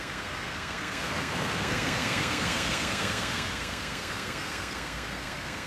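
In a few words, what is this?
noise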